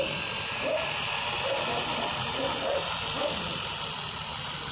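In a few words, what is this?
drone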